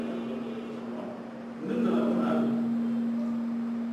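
A man lecturing into a microphone, his voice heard mainly about halfway through, over a loud steady low hum that runs throughout.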